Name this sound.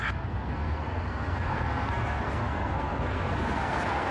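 vehicle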